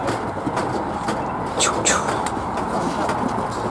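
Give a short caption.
A horse cantering on grass, its hoofbeats sounding as light repeated thuds, over a steady murmur of distant voices from spectators.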